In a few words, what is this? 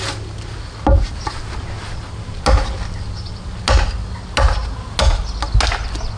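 wood striking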